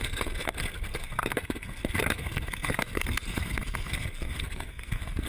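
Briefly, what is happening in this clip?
Mountain bike riding fast downhill on a rough dirt trail: a steady rumble of tyres and wind on the microphone, broken by frequent sharp clatters and knocks as the bike bounces over stones and roots.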